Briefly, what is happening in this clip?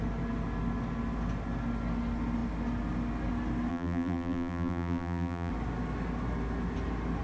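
Diesel railbus heard from its driver's cab while running along a branch line: a steady engine drone.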